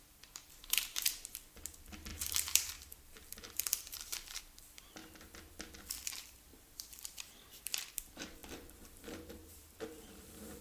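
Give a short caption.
Felt-tip marker scratching across paper in short, irregular strokes as a drawing is coloured in.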